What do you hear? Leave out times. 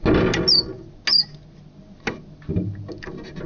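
Hand tools and metal lamp fittings clicking and knocking as a xenon lamp is fitted into a cinema projector's lamphouse, over a low steady hum.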